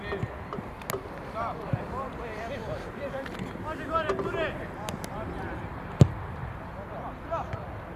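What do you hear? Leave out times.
Players' shouts and calls across an open football pitch, with a few sharp knocks of the ball being kicked.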